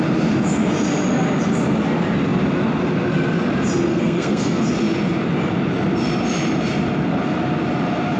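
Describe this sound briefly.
Seoul Subway Line 4 train running into the station behind platform screen doors: a loud, steady rumble of wheels and running gear.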